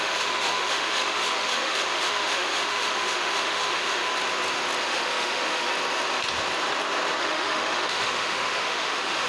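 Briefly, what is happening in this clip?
Kearney & Trecker Model 3H horizontal milling machine running steadily, its gear cutter feeding through a gear segment to cut the teeth, with a steady hum and a fast, even ticking.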